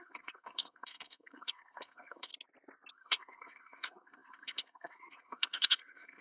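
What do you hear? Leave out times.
LEGO bricks being handled and pressed together: many quick, irregular little clicks and clatters of small plastic pieces.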